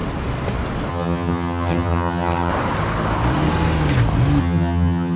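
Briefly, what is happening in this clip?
Street traffic: a steady hum of passing cars.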